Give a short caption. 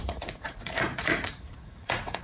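Small screwdriver working the screws of a Dell Latitude 5440 laptop's bottom case.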